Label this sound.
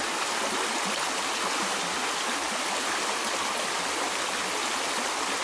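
stream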